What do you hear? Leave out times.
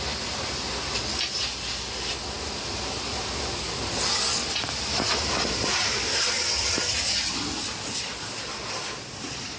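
Pressure-washer water jet hissing steadily as it sprays the inside of an island freezer.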